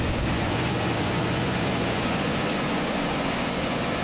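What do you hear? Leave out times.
Ingersoll-Rand DM45 crawler blast hole drill running: its Cummins N14 diesel and air compressor give a steady low hum under a dense hiss of air as compressed air blows dust out around the drill hole.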